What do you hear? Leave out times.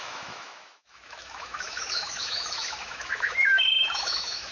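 A stream trickling.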